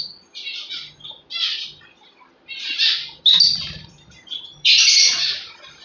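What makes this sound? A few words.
lovebird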